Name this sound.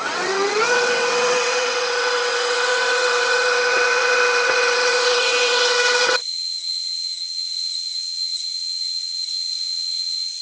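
rotary tool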